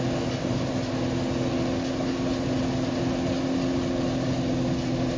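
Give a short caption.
New Holland 8070 combine harvester running steadily while it cuts rice, its engine and threshing machinery giving a constant hum with two steady tones.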